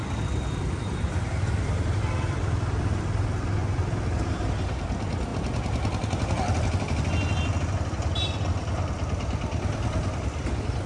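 Vehicle on the move in city traffic: a steady low engine and road rumble, with a couple of short horn toots in the second half.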